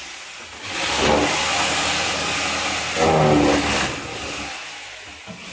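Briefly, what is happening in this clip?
Electric drill run in several bursts, drilling holes for a termite treatment.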